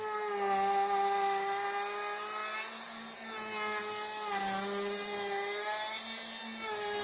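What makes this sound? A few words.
router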